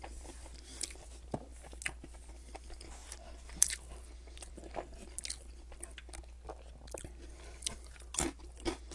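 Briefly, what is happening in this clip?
Close-miked chewing of a mouthful of Whopper burger: repeated wet mouth clicks and soft crunching.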